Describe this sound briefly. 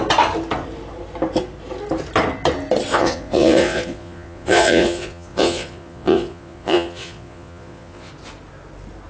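Stainless-steel bowl and cooking pot clanking and scraping together as marinated chicken is tipped and scraped into the pot: a string of irregular metallic knocks, some ringing briefly.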